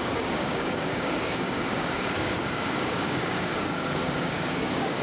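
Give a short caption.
LNER Hitachi Azuma high-speed train passing alongside the platform, its carriages rolling by with a steady, even running noise and a faint hum.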